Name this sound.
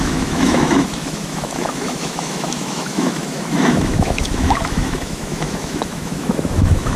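wind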